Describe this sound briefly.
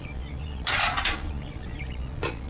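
Irregular knocks and clatters of small tool and model parts being handled against a little metal pail and the toy concrete mixer, about a dozen over the span, with a steady low hum underneath.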